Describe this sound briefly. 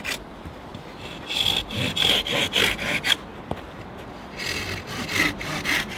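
Hand saw cutting through hazel rods to trim the ends of a woven hazel panel.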